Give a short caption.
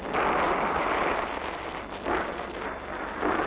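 Heavy, sustained small-arms fire from a squad of rifles, many shots overlapping into an almost continuous racket, with a couple of short lulls.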